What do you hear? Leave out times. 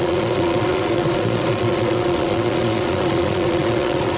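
Wood lathe running steadily at speed, a constant hum with a fixed whine over even machine noise, while sandpaper is held against the spinning wooden pen blank.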